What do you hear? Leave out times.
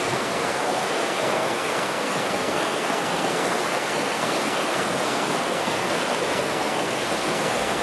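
River rapids rushing over rocks: a loud, steady rush of whitewater that does not change.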